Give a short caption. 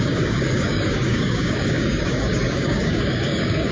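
Steady, even rushing of a fast-flowing flooded river in full spate, the brown torrent pouring past and against bridge piers and stranded barges.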